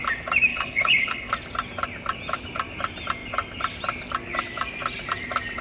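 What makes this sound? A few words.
clock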